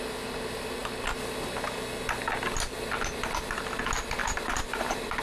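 Typing on a computer keyboard: a lone key click about half a second in, then a run of irregular key presses, over a faint steady hum.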